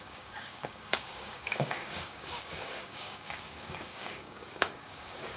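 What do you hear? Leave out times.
Soft rustling and snuffling breaths from a young baby lying on a changing mat, with a handful of sharp clicks spread through.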